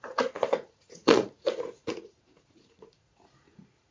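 Hard plastic food container and lid being handled: a few sharp clicks and knocks in the first two seconds, then only faint small clicks.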